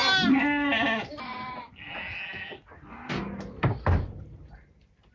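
Sheep and lambs bleating, several overlapping calls in the first two seconds, then a sharp loud knock about four seconds in.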